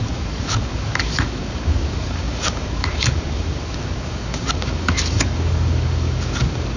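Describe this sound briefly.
Paper tarot cards being flipped one at a time from a hand-held deck onto a pile: faint, irregular clicks and soft slides, over a faint low hum.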